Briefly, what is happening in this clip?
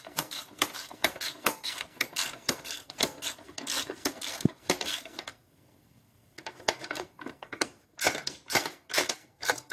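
Hand socket ratchet clicking in quick back-and-forth strokes, backing out the last two bolts that hold a Honda 160cc lawn mower engine's block.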